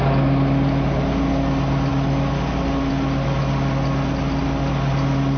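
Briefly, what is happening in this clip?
John Deere 648R stand-on mower running steadily while mowing and mulching leaves.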